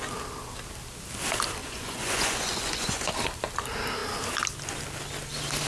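Close-miked chewing and mouth sounds of a man eating, with a few sharp clicks scattered at irregular intervals.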